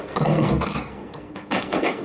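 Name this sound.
metal parts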